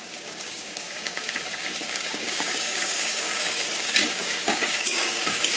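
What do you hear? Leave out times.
Sliced onions and fresh tomatoes sizzling in hot oil in a kadhai.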